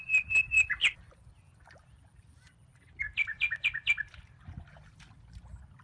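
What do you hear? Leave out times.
Bird calls.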